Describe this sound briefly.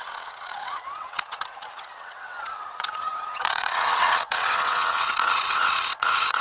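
A cordless drill bores into a stainless steel plate in two long stretches of steady, high squealing noise. Sharp metallic taps and knocks come in between.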